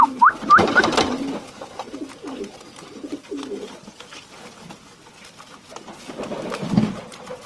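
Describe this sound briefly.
Guinea pigs squeaking.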